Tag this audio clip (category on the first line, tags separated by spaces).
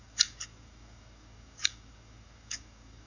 Sound effects > Objects / House appliances
snip stationary scissors scissor sharp